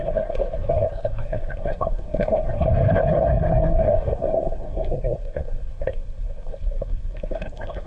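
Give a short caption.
Underwater swimming-pool ambience: muffled churning and bubbling of water stirred by a swimmer, coming and going in stretches.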